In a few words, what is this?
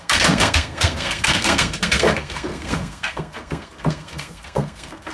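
plastic containers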